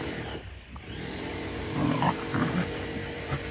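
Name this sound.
dog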